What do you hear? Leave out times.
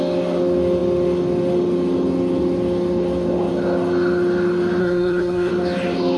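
Sound-art drone of several steady pitched tones held together, some dropping out and returning.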